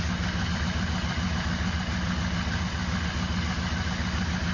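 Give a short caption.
Yamaha Venture 1300's V4 engine idling steadily while its carburettors are balanced against vacuum gauges.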